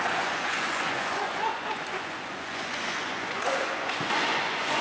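Live ice hockey play: a steady hiss of skates and sticks on the ice, a few sharp knocks of stick, puck or boards, and players calling out near the end.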